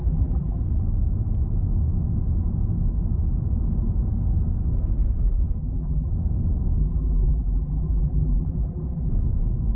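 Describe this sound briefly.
Car being driven on city roads.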